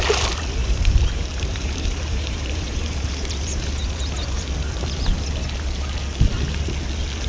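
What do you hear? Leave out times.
Steady splashing of a small pond fountain spraying water.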